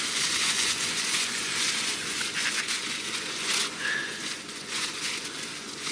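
Plastic bag crinkling and rustling while loose snow is scooped by hand into it, with soft crunching of snow.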